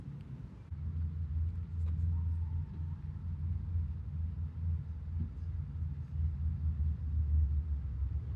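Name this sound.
fountain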